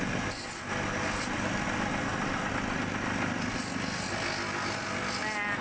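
Electric motor spinning a sanding drum, with a sneaker's sole pressed against it and sanded to roughen the surface for gluing on a rubber sole; a steady, loud mechanical hum with grinding noise.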